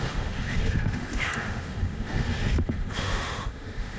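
Wind and sea noise on an open fishing boat: a steady low rumble, with a couple of short hissing rushes and a few dull knocks.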